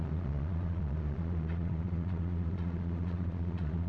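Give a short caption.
Steady low engine rumble with a deep hum from a passing container ship.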